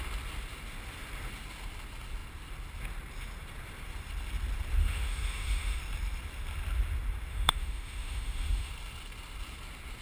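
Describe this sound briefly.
Wind buffeting a helmet camera's microphone in repeated rumbling surges, over the hiss of a snowboard sliding and carving on packed snow, with scattered sharp clicks.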